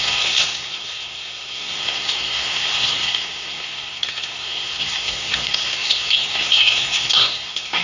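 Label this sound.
frying food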